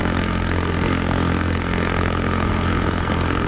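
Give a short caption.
Steady vehicle engine and road hum heard from on board, an unchanging low drone with no rise or fall in pitch.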